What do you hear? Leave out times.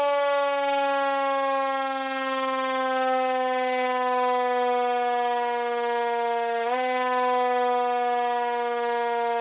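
Chrome Federal Signal Q1B electromechanical siren wailing with a slowly falling pitch as it coasts down.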